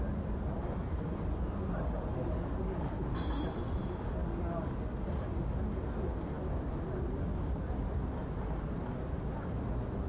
berlin, john-foster-dulles-allee: haus der kulturen der welt, restaurantterrasse - the city, the country & me: terrace of the restaurant at house of the cultures of the world
terrace of the restaurant at house of the cultures of the world short before closing time
the city, the country & me: august 5, 2011